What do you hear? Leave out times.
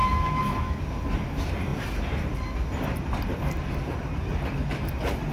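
Passenger coach of a steam-hauled park railroad rolling along the track: a steady low rumble with wheels clicking over the rail joints.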